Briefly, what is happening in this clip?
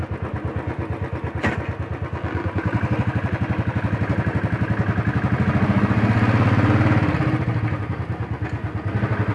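Royal Enfield Bullet's single-cylinder four-stroke engine running as the motorcycle rides along, with a steady pulsing exhaust beat.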